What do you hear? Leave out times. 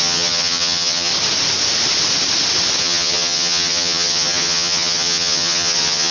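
Waterfall rushing: a steady, loud hiss of falling water.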